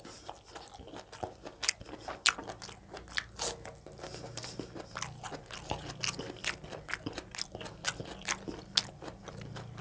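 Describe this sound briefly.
Close-miked eating: a man chewing mouthfuls of chicken gizzard curry with soft roti, with many small wet mouth clicks and crunching bites.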